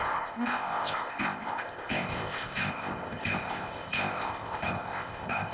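Chest press machine's weight stack clanking with each fast rep: a sharp metallic clank about every 0.7 seconds, eight in a row at an even pace.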